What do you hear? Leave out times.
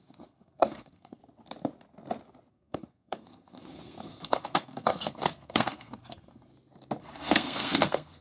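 Plastic packaging crinkling and a cardboard box being handled as a model airliner is unpacked.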